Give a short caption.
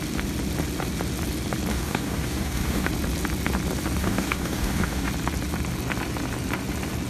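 Pot of water at a rolling boil with cavatelli pasta and broccoli cooking in it: steady bubbling with many small, irregular pops.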